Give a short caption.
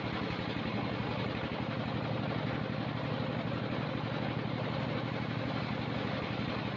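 A sawmill's engine running steadily with a fast, even pulse and small shifts in tone.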